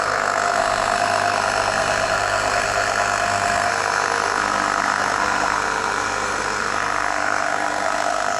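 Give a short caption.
Small 12-volt electric air compressor from a Toyota puncture repair kit running steadily with a buzzing motor whine, pumping air into a tyre to seat its bead.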